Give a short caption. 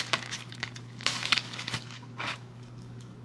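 Plastic packaging and paper crinkling in handled bursts as a small order is packed by hand, a holographic plastic baggie and a pink mailer among them.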